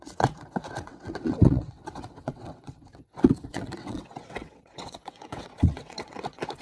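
Small cardboard headphone box being handled and pried open: irregular scraping and rustling of paperboard, with several sharp knocks as the box is gripped and moved.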